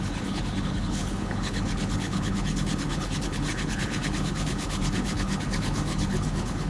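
Crayon rubbing back and forth on drawing paper in rapid, even strokes, faint, over a steady low hum.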